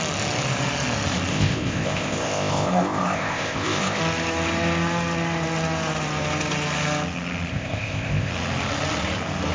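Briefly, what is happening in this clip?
Several small four-cylinder demolition derby cars' engines running and revving hard, their pitch climbing and falling again several times over a continuous engine din.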